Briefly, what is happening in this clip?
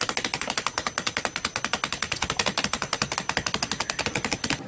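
Blue masked lovebird pecking and tearing at a sheet of paper with its beak.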